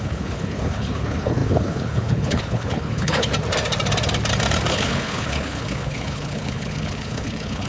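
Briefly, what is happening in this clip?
An engine running steadily at an even speed.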